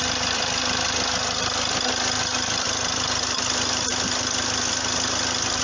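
Hyundai Verna's four-cylinder common-rail diesel engine idling steadily at an even level, running normally again after its ECM fault was repaired.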